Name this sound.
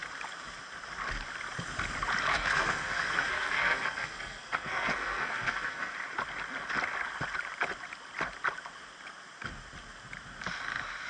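river rapids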